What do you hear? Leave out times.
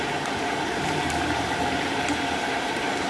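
Chicken pieces deep-frying in a large kadai of hot oil, the oil bubbling and sizzling steadily, with a steady hum underneath and a few faint clicks.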